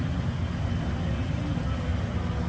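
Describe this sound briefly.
Steady low roar of a glassblowing studio's gas furnaces and blowers running, with a faint steady high tone over it.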